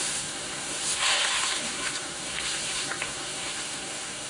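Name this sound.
wood board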